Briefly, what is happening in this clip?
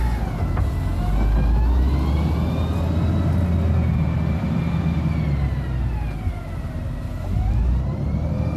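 SD300 wheel loader's diesel engine revving up and down over and over as it works.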